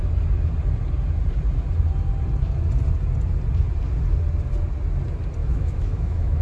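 Subaru Crosstrek driving on an unpaved dirt road, heard from inside the cabin: a steady low rumble of tyres on gravel and engine, with no break.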